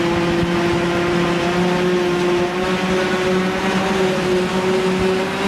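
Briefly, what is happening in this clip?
Tractor diesel engine running steadily under load while it drives a twin-rotor rake through cut silage grass.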